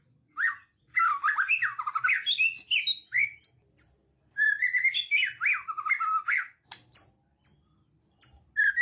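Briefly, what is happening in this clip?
White-rumped shama singing: a scatter of short, sharp high notes.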